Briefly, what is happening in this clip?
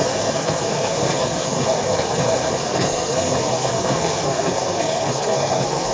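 Pillar drill press running steadily, its motor humming at one even pitch as the bit bores into a round piece of wood, with a few small clicks.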